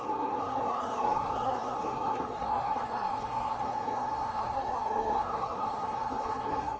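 Go-kart running fast along the track: a steady whine from the kart over the rush of wind on the microphone, cutting off abruptly near the end.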